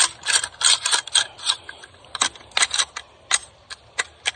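Sharp metallic clicks and clacks of 12-gauge shells being handled and pushed through the open action into the tube magazine of a Cimarron 1887 lever-action shotgun. The clicks come quickly over the first two seconds, then more sparsely.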